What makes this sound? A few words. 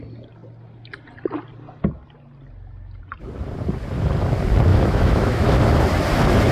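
wind and waves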